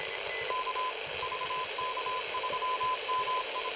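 Homebrew phasing direct-conversion shortwave receiver's audio output: steady band-noise hiss, with a Morse code (CW) signal heard as a tone of about 1 kHz keyed on and off in dots and dashes, starting just under a second in.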